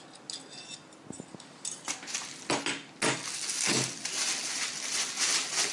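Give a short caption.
Metal parts of a knife-sharpener kit being handled and fitted together: scattered clicks and clinks of steel rods and clamp pieces.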